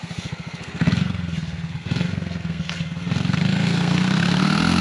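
Small dirt bike engine putting at idle with a rapid even pulse, blipped louder about a second in, then revved hard from about three seconds in, its pitch climbing steadily as the bike pulls away at full throttle.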